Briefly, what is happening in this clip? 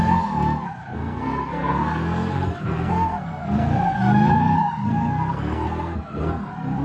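A car doing donuts, its tyres squealing continuously with a wavering pitch. Under the squeal the engine revs up and down again and again.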